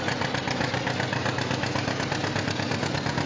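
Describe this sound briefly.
John Deere two-cylinder tractor engine working hard under load as it drags a loaded pulling sled, with a rapid, even exhaust beat.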